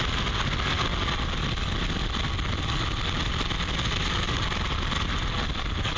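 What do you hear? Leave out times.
Onboard sound of a 1984 Royale S2 sports racer's engine at full throttle, climbing in pitch again and again as it pulls through the gears.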